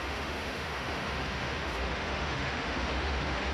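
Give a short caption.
R188 subway trains running along a steel elevated structure.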